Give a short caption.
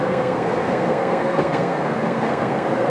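Kobe Electric Railway 1100-series electric train heard from inside the cab while running: a steady rumble of wheels on rail with faint rail-joint clicks. A traction-motor and gear whine holds one pitch.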